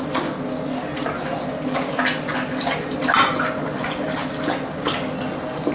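A metal spoon in a small ceramic bowl as someone eats, with one sharp clink against the bowl about three seconds in and faint small clicks between.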